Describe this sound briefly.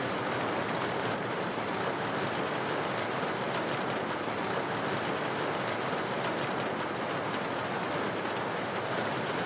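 Heavy rain drumming steadily on a tin roof, a dense, even hiss of drops.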